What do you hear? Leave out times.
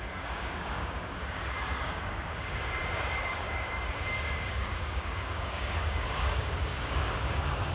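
Jet engines of a Finnair Airbus A321 at high power on the runway.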